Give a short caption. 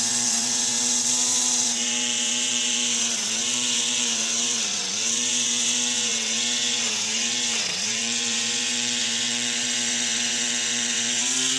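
Homemade mini grass cutter's 2200 kV drone brushless motor running at high speed with a steady whine. Its pitch sags briefly as the spinning cutter bites into grass.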